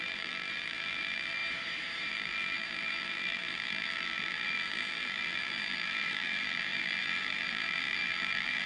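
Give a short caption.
A model train running: the locomotive's small electric motor whining and the coal hoppers rolling along the track, a steady whir with a few held tones.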